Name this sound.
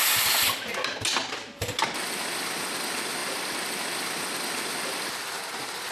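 water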